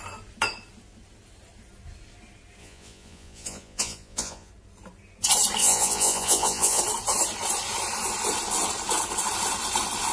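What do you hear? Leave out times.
Steam wand of a Tecnora Classico TCM 107m espresso machine frothing milk in a stainless steel pitcher. A few light clinks as the pitcher is set under the wand.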